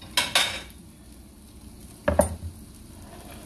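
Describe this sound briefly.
Ceramic dishes knocking and clinking as a plate is handled and set down on the counter.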